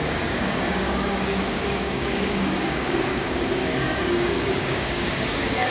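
Steady mall-lobby ambience: a constant hum and rush of air with faint, indistinct voices mixed in.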